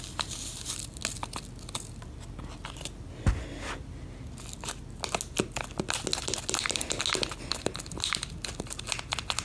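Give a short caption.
A small paper packet crinkling as it is tipped and shaken to pour its powder out.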